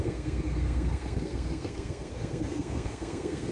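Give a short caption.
A heavy diesel truck engine running with a steady low rumble.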